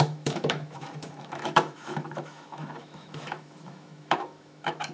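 Plastic battery cover of a Metrel EasiTest MI 2087 multifunction tester being worked loose and pulled off its case: scattered plastic clicks and knocks, the loudest a little under two seconds in and again past four seconds.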